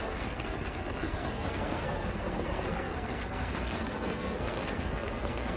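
Steady outdoor noise with a deep, unbroken rumble: wind on the microphone mixed with street and traffic sound.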